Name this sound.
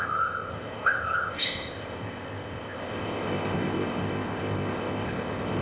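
parakeet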